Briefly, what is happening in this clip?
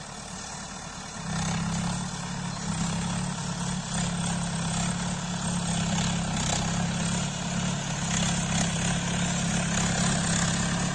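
Mahindra Yuvo 585 tractor's diesel engine running steadily under load as it pulls a cultivator through hard, dry soil in four-wheel drive.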